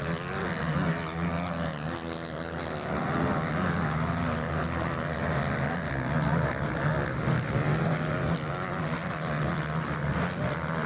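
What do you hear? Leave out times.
Motocross bike engines revving hard and backing off again and again as riders accelerate out of corners, jump and brake on a dirt track.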